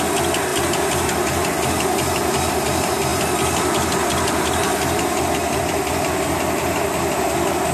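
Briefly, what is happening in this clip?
CL-NP-7000K-2 V-folding napkin paper making machine running at speed, with a steady, fast mechanical clatter.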